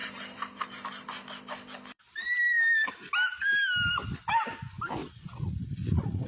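First a rapid ticking over a steady low hum, cut off suddenly. Then dogs give loud, high-pitched yelping and whining cries that slide up and down in pitch, followed by a low rushing noise.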